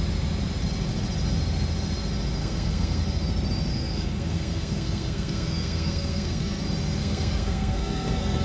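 Helicopter engine and rotor noise heard inside the cabin in steady cruise: a loud, even low drone with faint high steady tones above it.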